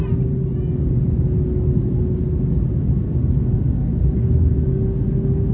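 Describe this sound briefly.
Cabin noise of an Airbus A319 with IAE V2500 engines in flight: a steady, low rush of airflow and engine noise, with faint steady hums.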